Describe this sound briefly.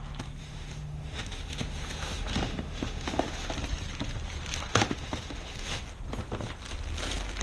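A plastic mailer being slit open with a key and rustled, crinkling and crackling as a shoe box and its plastic wrapping are pulled out and the box lid is opened, with many sharp clicks and snaps scattered throughout.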